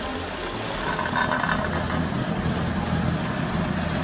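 Small gasoline engine of a vibratory plate compactor running, getting louder about a second in and then holding steady, as it shakes on a fresh asphalt patch.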